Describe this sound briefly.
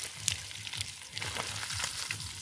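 Hilsa fish pieces sizzling in hot oil in a metal karahi, with a metal spoon clicking and scraping against the pan as the fried pieces are lifted out.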